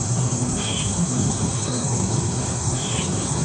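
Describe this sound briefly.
City-park ambience: a steady high chorus of insects, scattered short bird chirps, and a low steady rumble of city traffic underneath.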